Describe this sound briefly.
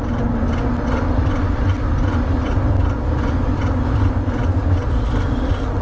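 WALLKE X3 Pro electric bike riding along a paved path: a steady low rumble of wind on the microphone and tyres rolling on pavement, with a steady electric hub-motor hum.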